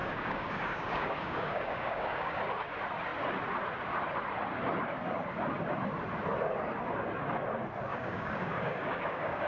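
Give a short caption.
BAE Hawk T1 jets' Adour turbofan engines making a steady, loud rushing jet noise as they fly a display pass.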